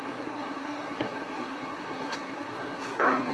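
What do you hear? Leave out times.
Scattered light clicks and taps of a screwdriver and metal parts against a Roth-Steyr 1907 pistol while its wooden grip panel is unscrewed and handled.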